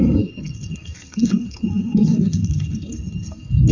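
Close-up wet chewing and mouth smacking of a person eating with his hand, in uneven bursts with small sharp clicks.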